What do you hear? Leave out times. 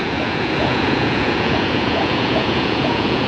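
Muddy floodwater in a swollen creek rushing and churning in white water over a low drop, a steady sound of fast-moving water.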